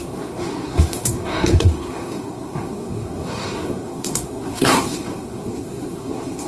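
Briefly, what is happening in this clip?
Handling noise: scattered knocks and clicks with soft fleece rustling as a person reaches over and moves the camera.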